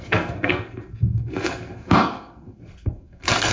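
A deck of tarot cards being shuffled and handled, with short papery rustles. There is one sharp knock of the deck on the table about halfway, then a quick dense riffle of cards near the end.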